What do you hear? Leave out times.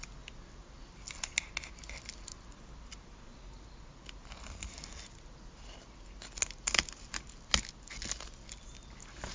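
Fillet knife working along a cod's rib cage and backbone, clicking and ticking as the blade runs over the bones.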